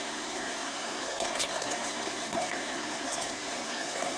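Scattered small plastic clicks and taps as wire connectors are handled and pushed onto an induction cooker's circuit board, over a steady low hum.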